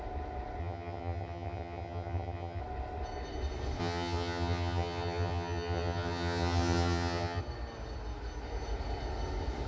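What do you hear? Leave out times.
Train rumbling steadily.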